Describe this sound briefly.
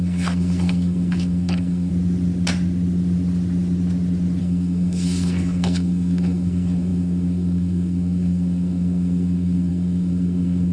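A steady low hum.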